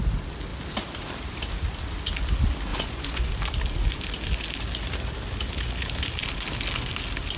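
Bicycle tyres rolling over a gravelly trail: a steady crackle with many scattered sharp clicks, over a low rumble of wind on the microphone.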